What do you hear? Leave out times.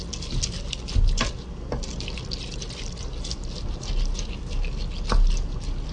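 A spoon stirring rice and broth in a stainless-steel Instant Pot inner pot: soft liquid swishing with scattered clicks and scrapes of the spoon against the metal, and a few louder knocks.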